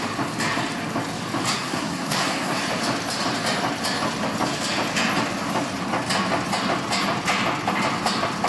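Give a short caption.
Z94-5C wire nail making machine running, a fast, steady clatter of its repeated cutting and heading strokes.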